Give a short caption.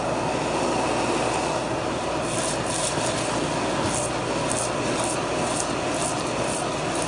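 Spray of water from a tap running steadily into a sink of soapy foam while a sponge is squeezed and rubbed in the suds.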